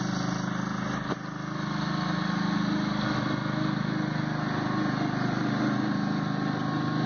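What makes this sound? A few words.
tractor engine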